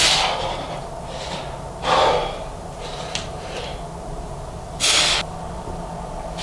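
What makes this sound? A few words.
breathing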